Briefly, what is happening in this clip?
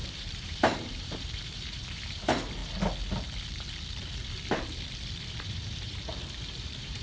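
Whole fish deep-frying in hot oil in a metal wok.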